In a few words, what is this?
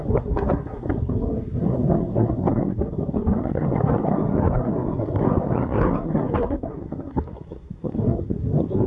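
wind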